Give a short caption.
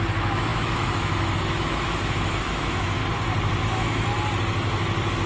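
Diesel engines of several farm tractors running steadily at idle. A low, even chugging.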